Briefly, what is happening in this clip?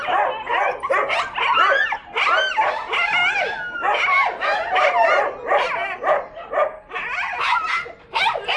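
Many kenneled dogs howling and whining together in an overlapping, wavering chorus of cries, with barks and yips mixed in; it starts abruptly and keeps up loudly throughout.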